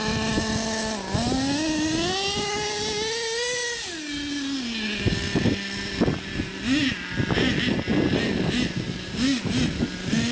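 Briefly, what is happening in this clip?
HPI Savage 4.6 SS nitro RC monster truck's small two-stroke glow engine, a high buzzing note that revs up in rising whines several times and drops back to a steady idle in between.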